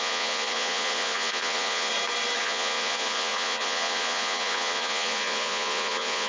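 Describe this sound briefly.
Workshop power tool motor running steadily with a whirring hiss.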